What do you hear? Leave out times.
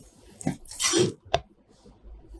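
Kitchen knife slicing through raw salmon fillet: a series of short, sharp slicing strokes, the blade swishing through the flesh and knocking on the cutting board.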